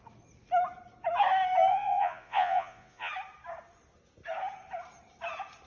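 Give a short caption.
A pack of beagles giving voice on a rabbit's trail: a string of short yelps mixed with drawn-out bawls, several hounds overlapping at times.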